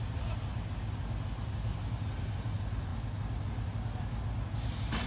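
China Railway diesel locomotive running with a steady low engine drone as it creeps up to the coach, with a thin high wheel or brake squeal that fades out about three and a half seconds in. Near the end comes a brief hiss and a single sharp clank as it couples to the train.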